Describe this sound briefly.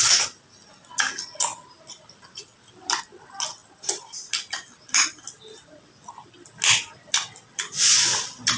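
Close-miked chewing of rice and fish curry: a steady run of short wet mouth clicks and lip smacks, with a few longer, louder smacking bursts along the way.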